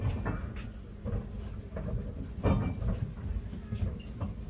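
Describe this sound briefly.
Binaural recording from inside a moving underground train: a steady low rumble from the carriage.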